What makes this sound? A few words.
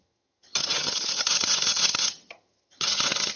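arc welder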